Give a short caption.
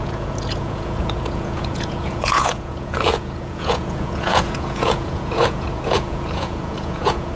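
Close-miked chewing of a mouthful of raw seafood in spicy dressing.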